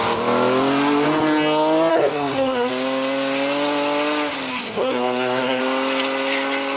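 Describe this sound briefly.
BMW E36 Compact rally car with an M3 straight-six engine accelerating hard on several passes, revving up through the gears with a sudden drop in pitch at each gear change.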